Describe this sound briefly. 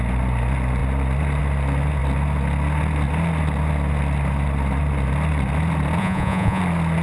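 ATV engine running hard at trail speed.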